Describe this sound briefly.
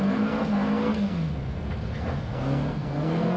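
Volvo 242 rally car engine, heard from inside the cabin, revving up and falling back again and again through the gears and corners on a snow stage.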